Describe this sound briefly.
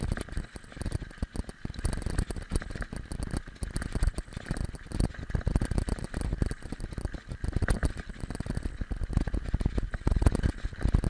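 Mountain bike rolling over a loose gravel road, picked up by a handlebar-mounted camera: continuous low rumble with dense, irregular knocks and rattles as the tyres and bike jolt over the stones.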